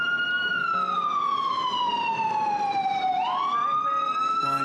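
Siren in wail mode: a loud tone that sinks slowly for about three seconds, then climbs quickly again about three and a half seconds in and holds high.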